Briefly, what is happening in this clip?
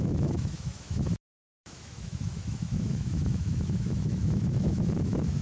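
Wind buffeting the microphone, a loud low rumble, with leaves rustling.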